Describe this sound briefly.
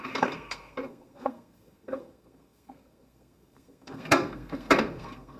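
Hand tools and steel suspension parts clinking and knocking as the lower control arm of a 1966 Ford Mustang's front suspension is unbolted and worked free. The clatter comes in irregular bursts with short pauses between.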